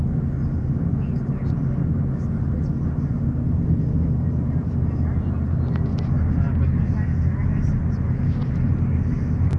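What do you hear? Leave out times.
Car engine and road noise heard inside the moving car, a steady low drone.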